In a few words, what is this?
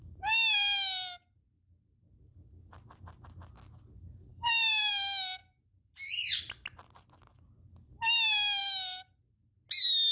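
parakeet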